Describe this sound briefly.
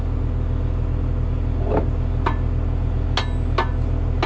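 Sledgehammer blows ringing on the steel track parts of a Case 450 dozer.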